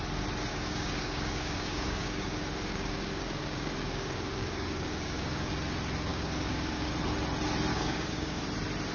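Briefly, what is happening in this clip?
Richpeace L1500 multi-needle quilting machine running at speed, a steady mechanical hum and whir among other running factory machines.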